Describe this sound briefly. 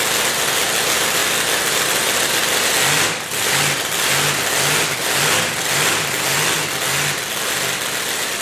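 Supercharged Pontiac V8 drag-racing engine running loud.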